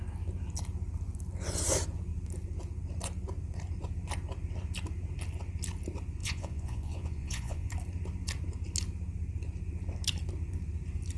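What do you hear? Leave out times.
Close-up eating sounds: wet chewing and mouth clicks from soft, gelatinous boiled goat feet and tendon and leafy pechay.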